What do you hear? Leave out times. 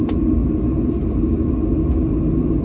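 Cabin noise inside a Boeing 737-900 taxiing after landing: a steady low rumble from the idling engines and the rolling landing gear.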